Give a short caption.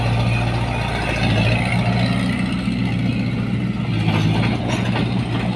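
Tracked excavator's diesel engine running steadily.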